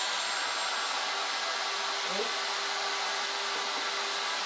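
DeWalt DW618 router running steadily at full speed with a high whine, a 90-degree V-groove bit routing a heavy line around a carved outline in a wooden sign.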